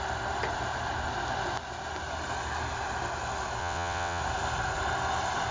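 Sugarcane harvester's engine running steadily at work, a continuous mechanical drone that dips slightly about one and a half seconds in.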